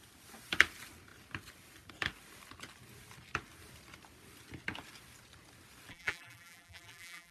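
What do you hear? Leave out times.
A plastic credit card dragged in strokes through a layer of shaving cream in a clear tray, giving a run of irregular light clicks and taps.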